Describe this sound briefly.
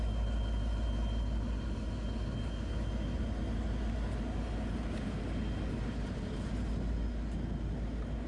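V/Line N class diesel-electric locomotive departing under power past the platform, its engine running loud and deep.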